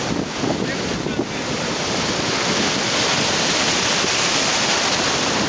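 Ocean surf breaking and washing through the shallows, with wind buffeting the microphone.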